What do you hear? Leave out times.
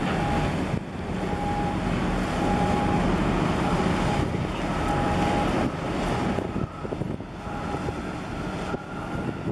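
Wind buffeting the microphone in gusts over a low steady hum from a passing container ship and the wash of water along its hull.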